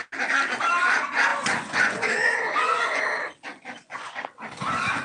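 A flock of chickens clucking, short calls overlapping and coming and going, with a brief lull about two-thirds of the way through.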